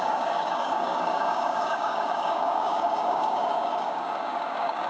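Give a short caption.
00 gauge model diesel locomotives running on DCC-controlled track, giving a steady mechanical running hum.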